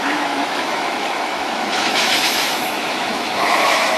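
Hankai Tramway's Sakai Tram 1001 "Chacha", a low-floor streetcar, running in toward a street stop over steady street noise. A brief hissing rush comes about one and a half seconds in, and a short higher tone near the end.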